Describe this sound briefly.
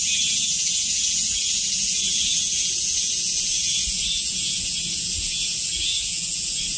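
Summer forest insect chorus.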